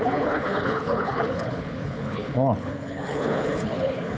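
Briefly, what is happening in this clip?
Background voices of people talking in a busy restaurant.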